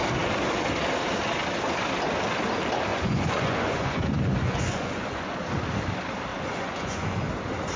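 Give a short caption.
Construction-site noise.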